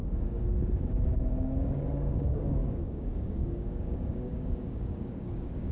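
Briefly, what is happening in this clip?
Wind rumbling on the microphone of a helmet-mounted camera while cycling along a city street, with light traffic noise.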